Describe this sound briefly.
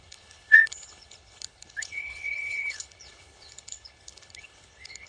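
A dog whining.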